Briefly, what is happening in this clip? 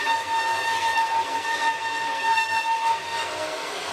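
Makita 2107F portable bandsaw with its stock 18-tooth-per-inch blade cutting through a thin workpiece with a steady high-pitched whine.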